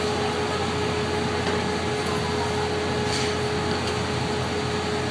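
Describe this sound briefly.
Steady noise of a traditional glassblowing furnace and its blowers running.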